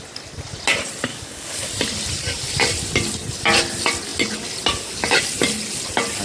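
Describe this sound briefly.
Rice with unpeeled garlic stir-frying and sizzling in a metal wok over a wood fire.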